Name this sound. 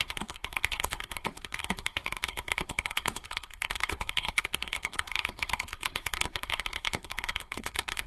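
mechanical keyboard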